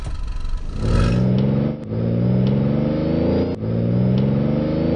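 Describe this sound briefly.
A car engine accelerating hard, its pitch climbing again and again with short breaks between the climbs.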